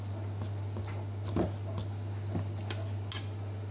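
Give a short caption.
Hand working marinade into raw lamb rib chops in a stainless steel bowl: irregular squishes and clicks of the meat and bones against the bowl.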